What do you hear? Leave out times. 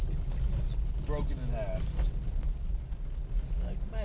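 Jeep ZJ driving slowly up a gravel trail, heard inside the cabin as a steady low rumble.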